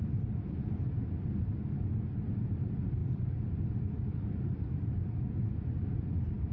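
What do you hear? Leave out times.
Loud low rumble inside a Boeing 787 cabin during the landing rollout.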